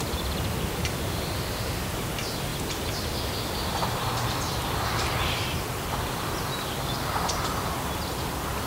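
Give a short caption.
Scattered short chirps and squeaks of small songbirds over a steady low background hum.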